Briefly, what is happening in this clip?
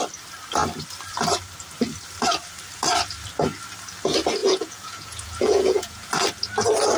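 Sliced onions frying in hot oil in a metal kadai, stirred with a perforated metal spatula.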